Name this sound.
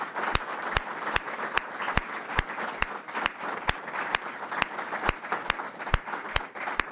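applause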